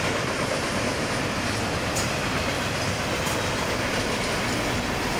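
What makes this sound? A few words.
freight train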